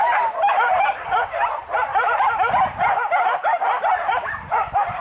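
A pack of hunting dogs yelping in a dense, overlapping chorus of short, rising-and-falling yips, giving tongue as they run in chase of a wild boar.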